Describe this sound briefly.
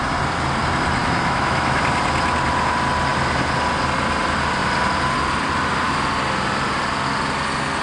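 Diesel engines of big four-wheel-drive tractors working under load.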